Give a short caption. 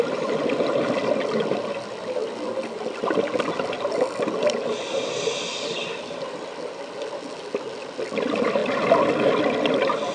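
Scuba diver breathing through a regulator underwater: a short high hiss of each inhale alternates with a louder, lower rush of exhaled bubbles, five or six breaths in a slow, regular rhythm.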